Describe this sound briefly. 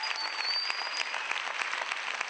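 Audience applauding.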